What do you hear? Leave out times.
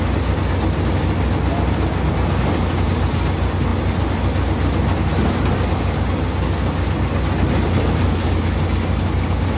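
A Dashmesh paddy thresher driven by a Massey Ferguson tractor runs steadily while paddy is fed through it. It makes a loud, constant low drone with a rushing noise over the top.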